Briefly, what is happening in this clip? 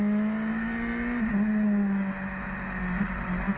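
Racing motorcycle's engine heard from onboard at track speed, its note rising and falling with the throttle over the whole stretch, with a few brief sharp dips in pitch.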